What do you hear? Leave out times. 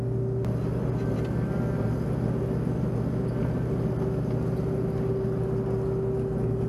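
Excavator's diesel engine running steadily, heard from the cab, while the machine scoops and swings loads of sawdust and wood chips over a fence.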